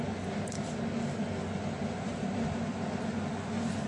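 A steady low mechanical hum with an even hiss under it, and a faint click under a second in.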